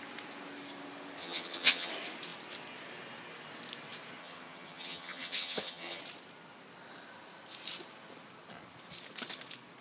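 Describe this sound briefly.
Dry fallen leaves crunching and rustling in scattered, uneven bursts as a German Shepherd dog runs and pounces among them.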